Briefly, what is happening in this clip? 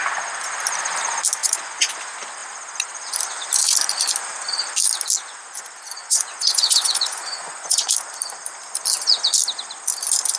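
Glass gemstones clicking against one another as they are set one at a time into a floating paper boat, loading it to test how much weight it holds before sinking.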